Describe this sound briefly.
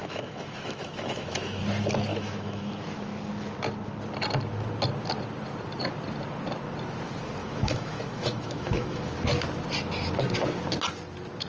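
Irregular small clicks, taps and scrapes of hands handling an inline circuit breaker and its soldered wire ends while fitting them into the screw terminals.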